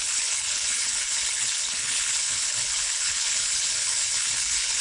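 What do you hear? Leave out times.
Seasoned beef cubes sizzling in hot oil in a pot as they are added a few at a time to brown. The sizzle grows steadily louder as more meat goes in.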